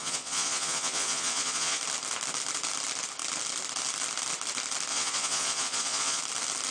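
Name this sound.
firework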